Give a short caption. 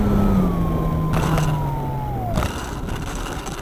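Onboard sound of a radio-controlled P-51 Mustang model plane: its motor and propeller run with a steady hum under rushing wind.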